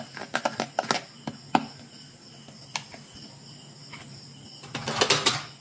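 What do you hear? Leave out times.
Small plastic toy pieces being handled: irregular clicks and taps.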